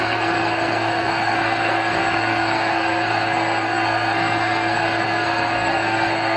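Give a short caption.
Electric motor and pusher propeller of an X-UAV Talon FPV plane heard from the onboard camera in flight, a loud, steady whine at constant throttle over a haze of air rush.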